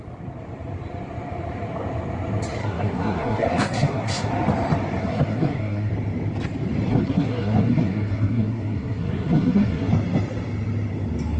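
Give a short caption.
Metronom double-deck passenger train, hauled by a class 146 electric locomotive, running past close by. A whine falls in pitch as the locomotive comes near.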